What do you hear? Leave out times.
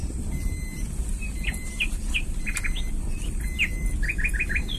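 Birds chirping: repeated quick bursts of about four short high notes, with single chirps in between, over the steady low rumble of a vehicle driving.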